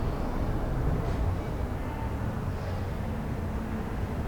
berlin: friedelstraße - the city, the country & me: late night passers by
the city, the country & me: september 10, 2011
Berlin, Germany